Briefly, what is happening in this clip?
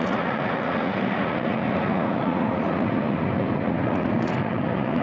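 Airplane engine noise: a loud, steady rush of sound that holds even without rising or falling.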